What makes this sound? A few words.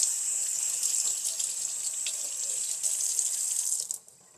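water tap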